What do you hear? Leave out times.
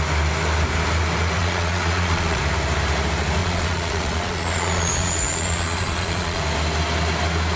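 Diesel engine of a Shantui crawler bulldozer running under load as it pushes dirt.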